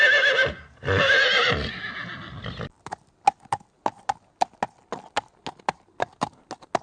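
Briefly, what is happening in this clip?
A horse whinnying in two loud, wavering calls.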